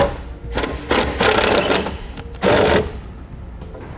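Cordless driver with a T20 Torx bit running in several short bursts, the longest a little under a second at about a second in, backing out taillight screws. It stops about two and a half seconds in.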